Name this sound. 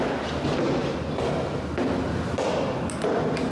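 footsteps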